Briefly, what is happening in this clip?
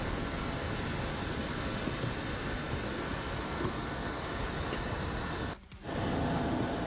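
Steady jet noise of airliners on an airport apron: a loud, even roar with a high, constant whine.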